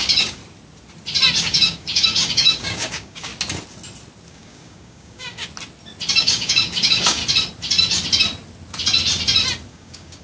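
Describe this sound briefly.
Pet conures calling.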